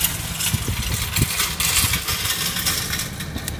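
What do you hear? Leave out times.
Steady low rumble of a car cabin, with a few soft thumps.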